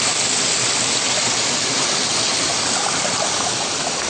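A small rocky stream running, a steady rushing hiss of water over stones.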